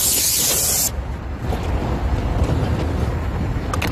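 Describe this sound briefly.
Steady hissing of an oxy-fuel gas torch flame playing on a two-stroke brush cutter's muffler, burning off the clogged oil residue that made the engine smoke heavily.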